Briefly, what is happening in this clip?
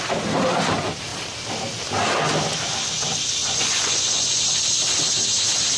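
Fabric of a pop-up camouflage hunting blind rustling and swishing as it is handled and pushed into place.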